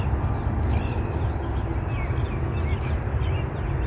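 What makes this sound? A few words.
horse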